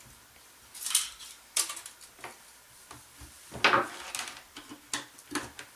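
Scattered knocks and clicks of handling: the plastic housing of a partly disassembled flat-panel monitor set on edge against a wooden workbench, and a screwdriver handled among them. The loudest knock comes about three and a half seconds in.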